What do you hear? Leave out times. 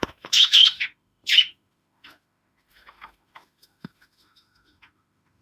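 Budgerigar chicks giving scratchy, high-pitched squawks in irregular bursts with quiet gaps between.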